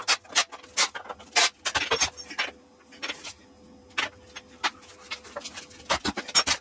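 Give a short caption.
Hands-on work swapping the gear racks on a CNC router: irregular metal clicks, knocks and scraping of parts and tools, over a faint steady hum.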